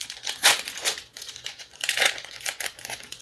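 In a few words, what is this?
card pack wrapper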